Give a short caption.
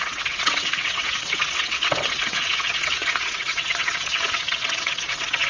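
Battered chicken wings deep-frying in a wok of hot oil: a dense, steady sizzle and bubbling.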